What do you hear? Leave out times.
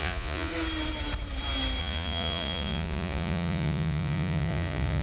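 BRC 05 EVO sports prototype's engine heard from on board.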